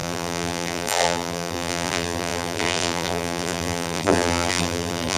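Hands handling fruit and a paper card on a wooden shelf: a handful of separate knocks and rustles, the loudest about a second in, with another sharp knock near the end.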